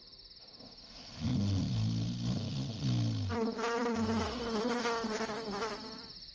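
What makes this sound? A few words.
night ambience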